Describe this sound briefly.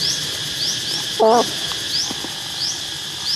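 Outdoor insect ambience.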